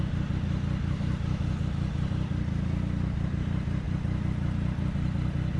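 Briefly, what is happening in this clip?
Triumph Daytona 675's inline-three engine with an Arrow aftermarket exhaust idling steadily at a standstill.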